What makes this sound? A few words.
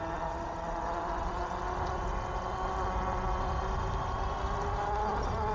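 e-bike motor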